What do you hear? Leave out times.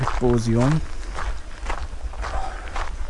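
Footsteps crunching on a dirt and gravel trail at a steady walking pace.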